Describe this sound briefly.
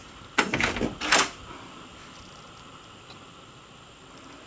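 An interior door of a travel trailer being opened.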